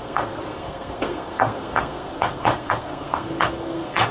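Chalk writing on a blackboard: about a dozen faint, quick, irregular clicks and taps as the stick strikes the board with each stroke.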